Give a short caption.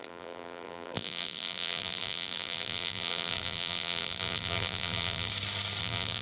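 SUZUKID WELD-ON140 stick arc welder burning a mild-steel rod.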